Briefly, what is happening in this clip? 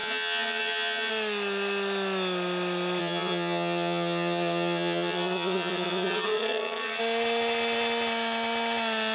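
Stihl two-stroke chainsaw running at full throttle, ripping lengthwise through a log on a small chainsaw mill.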